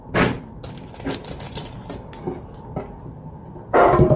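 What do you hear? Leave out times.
Plastic packaging crinkling and Yu-Gi-Oh! trading cards being handled, in irregular bursts.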